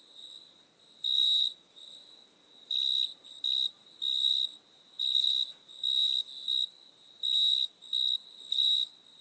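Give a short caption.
A cricket chirping.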